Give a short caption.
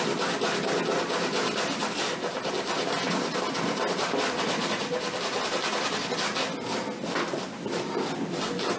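Badger-hair shaving brush scrubbing shaving lather on a face: a faint, steady scratchy swishing of the bristles.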